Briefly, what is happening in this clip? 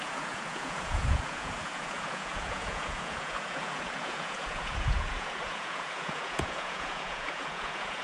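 A small trout stream flowing, a steady even rush of water over riffles.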